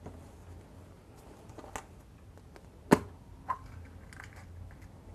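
Hard plastic surprise egg handled and pulled open: a few faint taps, then a sharp click a little over two and a half seconds in as the two halves come apart, and a smaller click just after.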